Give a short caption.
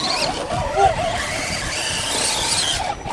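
Electric motor and gear whine of an RC rock crawler, rising and falling in pitch with the throttle as it climbs boulders.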